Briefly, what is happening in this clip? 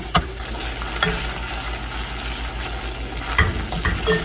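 Ground pork chorizo frying with a faint sizzle in a stainless steel pan, stirred with a wooden spatula that scrapes and taps against the pan in scattered strokes.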